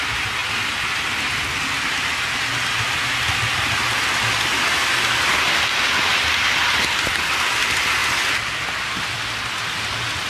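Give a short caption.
HO scale model trains rolling on track: a steady rushing hiss of metal wheels on the rails over a low hum.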